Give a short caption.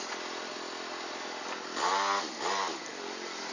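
Small motorbike engine pulling away.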